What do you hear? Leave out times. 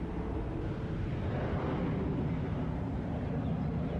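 Jet airliner taking off.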